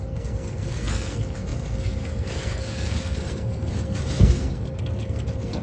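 Plastic bread bag rustling and crinkling in several soft bouts as sweet bread is lifted out of it, with a short dull thump about four and a half seconds in, over a faint steady hum.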